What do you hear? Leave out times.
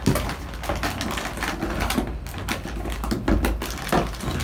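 Metal cans and packaged goods being handled and set down on a table: irregular knocks and clinks of the cans, with rustling of plastic packets and cardboard in between.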